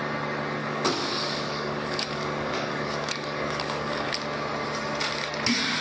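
Double-chamber vacuum packaging machine running: a steady pump hum with a low tone, with a sudden hiss of air about half a second in and another near the end, and scattered sharp clicks.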